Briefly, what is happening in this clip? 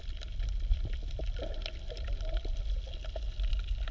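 Underwater ambience picked up by a submerged camera over a coral reef: a steady low rumble of moving water with a few sharp clicks scattered through it.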